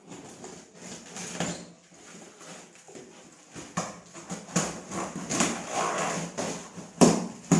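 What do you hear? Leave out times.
A cardboard box and its plastic wrapping being torn open by hand: irregular crinkling and ripping.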